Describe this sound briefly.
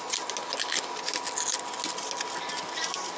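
Plastic opening pick prying a Samsung Galaxy A32 5G's back cover loose.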